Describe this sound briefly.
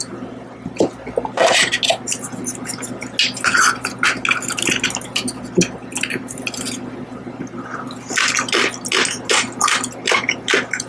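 Close-miked chewing of Samyang Hot Chicken instant ramen.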